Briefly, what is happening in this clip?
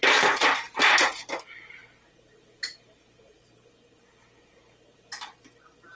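Clear plastic food tub being handled.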